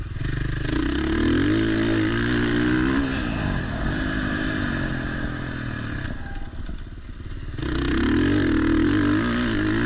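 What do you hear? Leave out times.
Motocross bike engine revving hard on and off the throttle, its pitch climbing and falling repeatedly, with brief drop-offs a few times.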